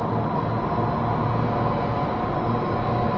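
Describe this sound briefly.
Leitner 3S gondola station machinery running as the cabin is carried slowly through the station on its tyre conveyor: a steady mechanical whir and hum with several held tones, and a low drone that comes and goes.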